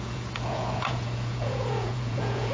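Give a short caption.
Young Bombay-type cat meowing several times while carrying a plush toy in her mouth: drawn-out calls that rise and fall.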